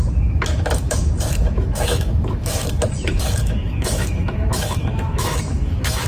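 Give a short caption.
Many irregular small clicks and rattles from the Hoselink hose reel's wall-mount bracket being fitted and adjusted by hand, over a steady low hum.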